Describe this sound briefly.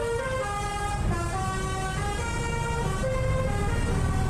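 Road traffic and engine noise.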